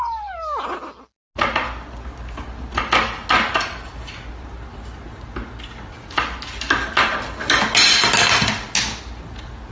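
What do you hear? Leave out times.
A kitten crying with repeated short meows, several of them bending up and down in pitch.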